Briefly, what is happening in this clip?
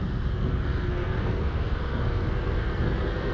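Kugoo G-Booster electric scooter riding at speed, played back at double speed: a steady rush of wind and road noise with the hub motors' whine as a few steady tones.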